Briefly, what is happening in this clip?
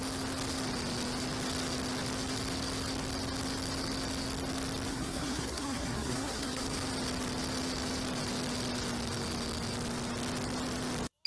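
Onboard recording of a small electric model aircraft's motor and propeller.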